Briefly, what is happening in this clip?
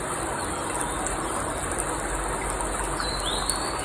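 Insects trilling in a steady, high, unbroken chorus, like crickets.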